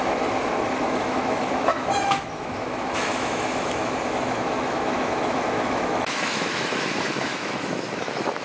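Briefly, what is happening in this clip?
Class 47 diesel locomotive D1842, its Sulzer twin-bank engine running steadily and growing louder as it draws alongside an open carriage window.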